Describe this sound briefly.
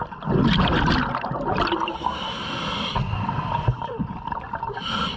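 Scuba diver breathing through a regulator underwater.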